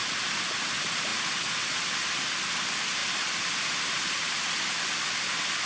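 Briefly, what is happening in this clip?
Water pouring over the rock steps of a three-tiered waterfall, heard close up: a steady, even rush of white water, stronger in the upper range than in the low rumble.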